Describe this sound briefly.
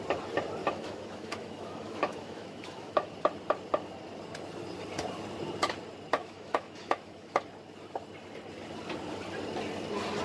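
Cleaver chopping poached Hainanese chicken on a thick wooden chopping board: sharp knocks at uneven spacing.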